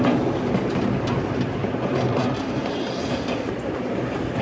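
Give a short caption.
Ride-on miniature railroad train running steadily, heard from the passenger cars: a steady engine drone with the wheels clicking irregularly over the rail joints.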